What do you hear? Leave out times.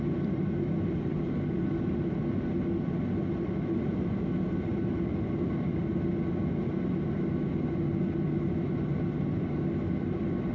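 Airliner cabin noise on the ground with the jet engines at idle: a steady drone with a few constant tones, unchanging throughout.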